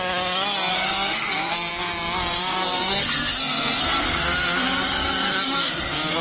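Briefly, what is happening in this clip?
Several fifth-scale gas RC buggies' small two-stroke engines buzzing and revving together. The pitch keeps rising and falling as the buggies accelerate and back off on the dirt track.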